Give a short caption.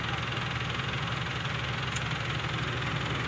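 Diesel engines of a Ford 7740 tractor close by and an Isuzu six-wheel dump truck running steadily at an even pace, the truck bogged down under a load of laterite.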